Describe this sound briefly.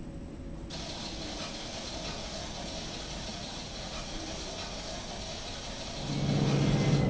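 Museum exhibit soundtrack.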